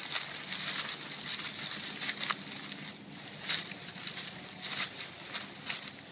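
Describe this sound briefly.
Dry fallen leaves and grass crunching and crackling under footsteps in irregular bursts.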